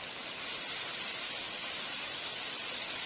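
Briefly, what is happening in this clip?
Narrow two-tiered waterfall about 8 m high falling onto rocks: a steady, loud, even hiss and rush of falling water.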